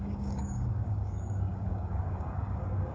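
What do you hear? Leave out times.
Australian Shepherd chewing and mouthing a small orange object.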